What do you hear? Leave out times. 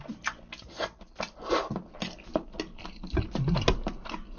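Close-miked eating sounds: a wooden spoon scraping and tapping fried rice off a ceramic plate, and chewing of ham-and-vegetable fried rice with flying fish roe, full of many small crunchy clicks.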